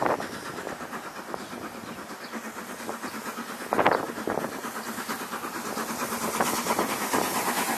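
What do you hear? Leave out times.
Steam locomotive approaching and passing close by, hauling a train of coaches.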